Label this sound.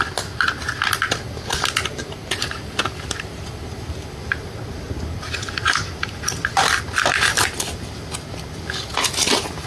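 plastic wrapper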